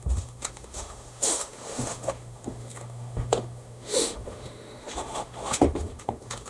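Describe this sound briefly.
Hands working on an FTX Outlaw RC buggy's chassis: scattered clicks, knocks and scrapes as parts are handled and fitted.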